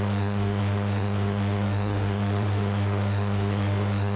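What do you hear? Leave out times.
Steady electrical hum: a low tone with a stack of fainter evenly spaced overtones above it, unchanging in pitch and level.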